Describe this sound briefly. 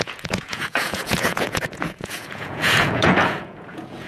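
Irregular knocks, thuds and rustling from handling a wooden pen door with a metal latch, mixed with phone-handling noise.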